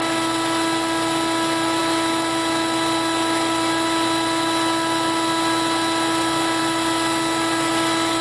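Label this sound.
router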